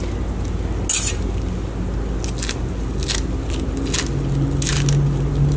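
Knife cutting fresh coriander leaves and stems against the thumb, over a steel bowl: a string of short, crisp snips at an uneven pace, with a sharper click about a second in.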